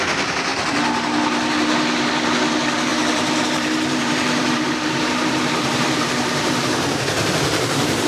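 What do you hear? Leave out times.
Norfolk & Western J-class No. 611 streamlined steam locomotive running toward the camera with its train, its two-note steam whistle sounding in four blasts, long, short, long, short, over the train's steady running noise.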